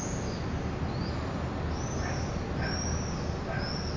Anapa. - Morning symphony. Anapa Lazurnaya hotel.
Fourth-floor balcony. Sunny morning.
Tech.: Sony ECM-MS2 -> Tascam DR-680.